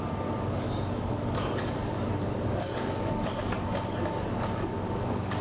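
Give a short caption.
Loud, steady mechanical drone with several held tones, overlaid by frequent short clanks and knocks.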